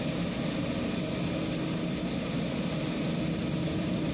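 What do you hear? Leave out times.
Boeing 929 jetfoil's gas turbines (Allison 501-KF) driving its waterjets, a steady drone with a constant high whine above it.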